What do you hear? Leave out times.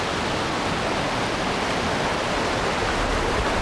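Fast mountain river rushing over a stony bed: a steady, even rush of water.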